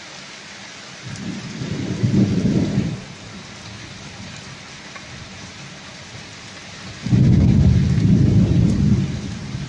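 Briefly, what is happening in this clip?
Steady rain falling during a thunderstorm, with two low rolls of thunder.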